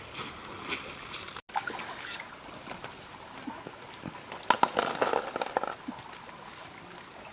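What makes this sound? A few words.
firewood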